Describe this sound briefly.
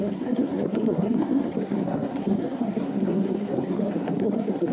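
Wind buffeting the microphone on a moving bicycle: a steady, unbroken rushing noise.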